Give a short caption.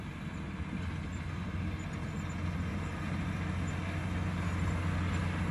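LiuGong crawler bulldozer's diesel engine running steadily under load as the dozer pushes a blade of soil.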